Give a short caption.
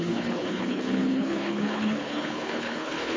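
Jeep 4.6-litre straight-six stroker engine running on an engine dyno.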